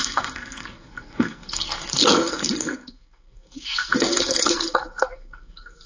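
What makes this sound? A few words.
water tap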